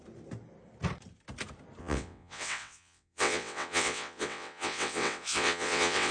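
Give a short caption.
Ice cubes and ice balls clinking and clattering against clear plastic storage bins as they are dropped in, handled and scooped. The sound comes as runs of quick clicks and rattles with short pauses between them.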